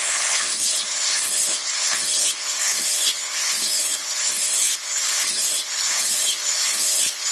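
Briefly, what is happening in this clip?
Corded angle grinder with an abrasive disc grinding rust off a steel cleaver blade.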